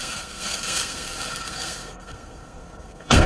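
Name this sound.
knock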